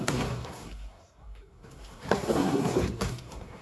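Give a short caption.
Cardboard packaging being handled.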